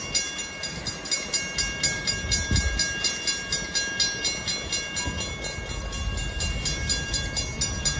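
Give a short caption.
Puffing Billy NA-class narrow-gauge steam locomotive standing in the station yard.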